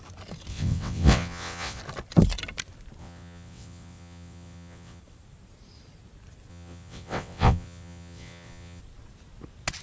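Sharp clicks and knocks from fat-wood kindling sticks being handled and set among stones while a small fire is being lit, coming in short clusters about one, two and seven seconds in and once more near the end, over a steady faint hiss.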